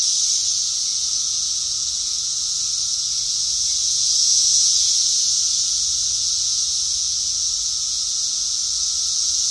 Sedgwick Ave, Gettysburg, PA, USA - Cicadas Brood X 2021
Brood X Cicadas 05 May 2021, recorded near Little Round Top in the Gettysburg National Military Park.
The insects were active and loud. There was some distant traffic which was mostly drowned out by the cicadas.
Sound Devices MixPre-3 v2.
AT 3032 omni mics spaces about 2 meters with Roycote baseball wind covers and fur over that.